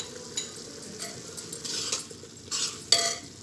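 Steel spoon stirring minced meat and ground spices in a pressure-cooker pot, scraping and clinking against the metal several times, with the loudest scrape near the end.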